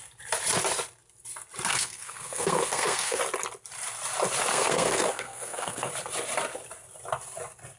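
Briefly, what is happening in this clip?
Chunks of microwaved Argo cornstarch being handled in a disposable aluminium foil pan and a plastic tub: irregular bursts of clattering and crunching, with short pauses.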